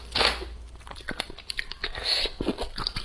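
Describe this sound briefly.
Close-miked eating sounds of braised fish: wet, irregular smacking, sucking and chewing clicks as meat is pulled off the bones with the mouth and chewed.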